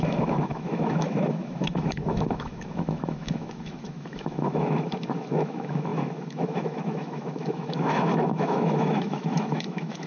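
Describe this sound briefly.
Water splashing and sloshing as a small hooked fish is pulled in by hand and unhooked.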